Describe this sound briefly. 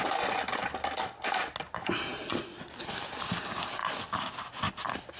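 Paper towel rubbing and crinkling as a brass padlock and its key are wiped clean, with many small metallic clicks and clinks of the lock being handled.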